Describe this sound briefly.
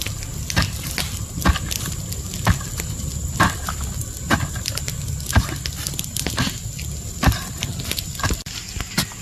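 Hand hoe chopping into dry, clumpy red earth.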